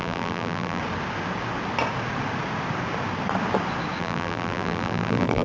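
Croquet mallet striking a ball: one sharp clack a little under three and a half seconds in, followed a moment later by a softer click, with a couple of faint taps before and after over steady outdoor background noise.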